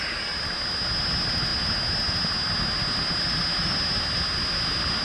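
Small FPV quadcopter's motors and propellers giving a steady high-pitched whine over a low rushing noise, the pitch holding level throughout.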